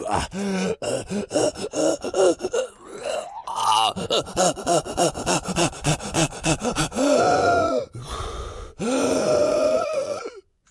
Male Screams
Own personal scream I did for my movie Rain Machine
It's magical to add secretly your own voice to an actor
agony, crazy, fall, falling, fear, pain, screak, scream, squeal, torment, yell